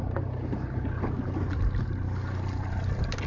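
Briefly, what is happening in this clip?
Fishing boat's engine running with a steady low drone, with scattered short clicks and knocks over it.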